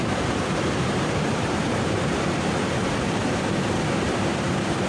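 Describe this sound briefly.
Rushing water of a hill stream, a steady, even noise.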